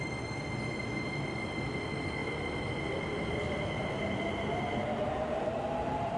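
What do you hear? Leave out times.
Hokuso Railway 7500-series electric train pulling out of an underground station.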